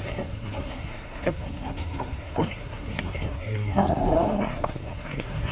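Young pit bull puppies play-fighting, giving small growls, squeaks and whimpers as they wrestle, with a louder stretch about four seconds in.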